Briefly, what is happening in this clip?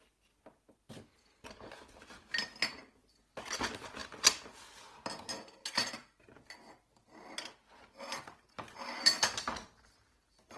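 Black aluminium extrusion rails of a delta 3D printer frame being taken from a cardboard box and laid on a table, clinking and scraping against each other in irregular bursts of metallic clatter.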